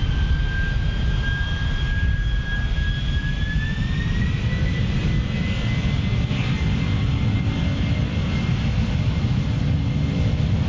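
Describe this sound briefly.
Boeing 767 freighter's turbofan engines spooling up for takeoff.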